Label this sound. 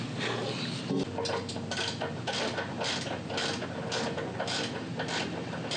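socket ratchet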